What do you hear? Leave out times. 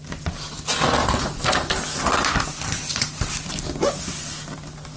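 A page of a hardcover art album being turned by hand.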